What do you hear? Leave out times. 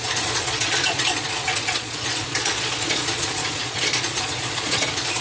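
LEGO Technic great ball contraption modules running: a steady whirr of electric motors and plastic gears.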